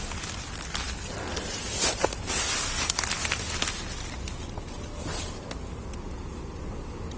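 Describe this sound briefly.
Dry bamboo leaves and stems rustling and crackling as someone pushes into a bamboo thicket.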